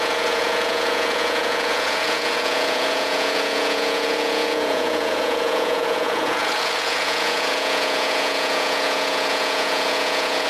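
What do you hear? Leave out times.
Old Bray wheel loader's diesel engine running steadily from inside the cab.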